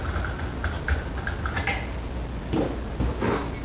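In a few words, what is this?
CO2 regulator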